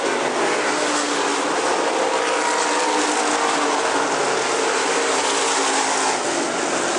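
Stock car engines running at speed around a dirt oval, a steady din that swells as cars pass, loudest about two and a half and five seconds in.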